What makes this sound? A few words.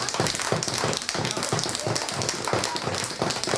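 applause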